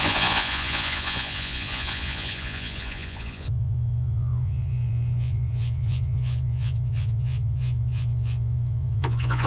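Rinse water from a motorhome waste-disposal point's flush gushing into the cassette-toilet drain, fading out about two and a half seconds in. After a sudden cut, a quieter steady low hum with a quick run of short scratching strokes.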